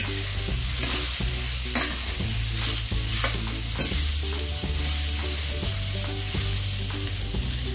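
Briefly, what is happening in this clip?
Eggplant strips and vegetarian mince sizzling as they are stir-fried in a hot black steel wok. A metal spatula scrapes and clicks against the wok now and then.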